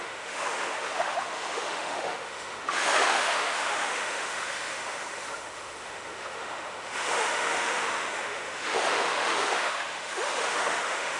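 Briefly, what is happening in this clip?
Small waves washing onto a sandy beach.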